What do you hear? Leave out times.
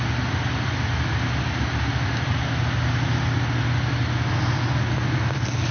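A steady machine drone: a low hum under an even hiss that holds constant throughout.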